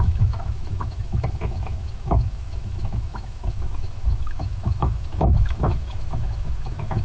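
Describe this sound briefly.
Water lapping and slapping against a kayak's hull, with a steady low rumble of wind and water and irregular sharp knocks.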